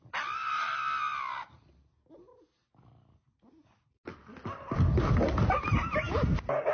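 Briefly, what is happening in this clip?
A pug screaming in two long, high-pitched cries.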